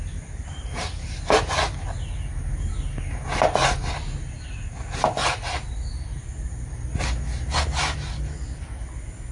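Large kitchen knife cutting young jackfruit on a wooden chopping board: about seven sharp knocks of the blade hitting the board at uneven intervals, three of them much louder, with quieter slicing through the fruit in between.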